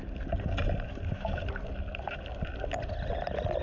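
Underwater sound picked up by a diving camera: a steady water hiss with many scattered crackling clicks.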